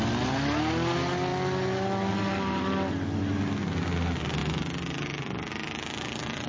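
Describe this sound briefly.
Several four-cylinder race cars accelerating and driving around a dirt track, their engines revving up and down over and over as they race.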